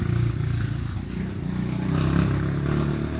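Low, steady rumble of a motor vehicle's engine running.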